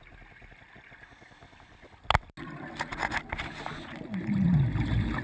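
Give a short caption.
Scuba regulator breathing heard underwater.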